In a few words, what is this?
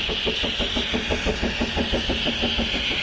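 steam locomotive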